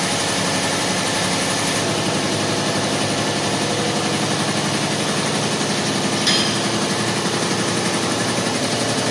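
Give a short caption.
A steady, engine-like mechanical running sound.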